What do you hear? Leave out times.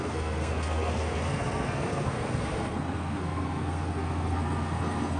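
Heavy diesel engine of earthmoving machinery running steadily: a loud, continuous deep drone with mechanical noise above it.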